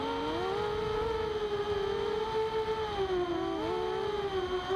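Walkera Rodeo quadcopter's motors and propellers whining, several pitches held fairly steady, rising slightly at the start and dipping briefly about three and a half seconds in as the throttle changes.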